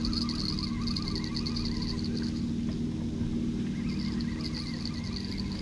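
Insects chirring in rapid high pulses, dropping out for about a second midway, over the steady hum of a motor.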